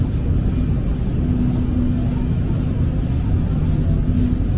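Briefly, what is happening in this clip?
Supermarket ambience: a steady low hum from refrigerated display cases and store ventilation.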